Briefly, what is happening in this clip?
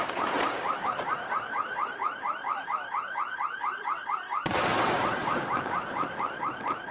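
Aerial fireworks display: shells bursting and crackling in a dense, continuous barrage.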